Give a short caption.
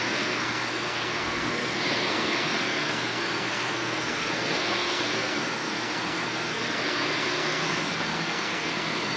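Upright vacuum cleaner running steadily while pushed back and forth over carpet, its sound swelling a little with each stroke.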